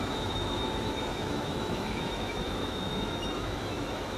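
Train at a station platform: a steady rumbling noise with a continuous high-pitched whine.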